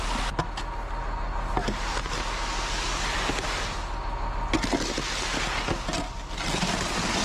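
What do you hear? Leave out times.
Ready-mix concrete truck running, with wet concrete sliding and scraping down its steel chute as it is pulled along with a hoe. There is a steady low engine hum under swells of rushing, gritty noise.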